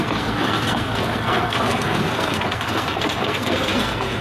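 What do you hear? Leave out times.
Portable steam engine running and belt-driving vintage farm machinery, with a steady mechanical clatter and many small rapid knocks.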